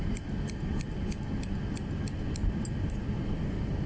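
Hairdressing scissors snipping into the ends of a section of hair, a quick regular run of sharp clicks about three a second that stops about three seconds in.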